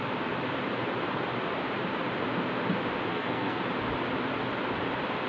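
Steady, even hiss of background noise, with no distinct events standing out.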